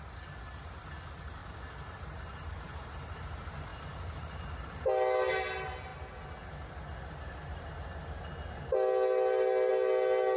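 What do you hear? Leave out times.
Nathan K5LA five-chime air horn on a Norfolk Southern EMD SD60E locomotive sounding the grade-crossing signal: two long blasts.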